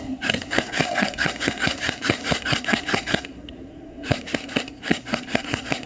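M4-style airsoft rifle firing rapid single shots, about five a second: a string of some fifteen shots over three seconds, a short pause, then about eight more.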